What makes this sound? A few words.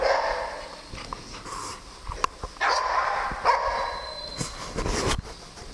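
dog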